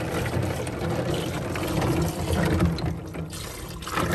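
Kitchen tap running into a sink of water where mussels are soaking to be cleaned. The splashing eases about three seconds in and picks up again near the end.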